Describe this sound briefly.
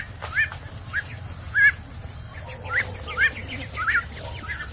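Poultry calling.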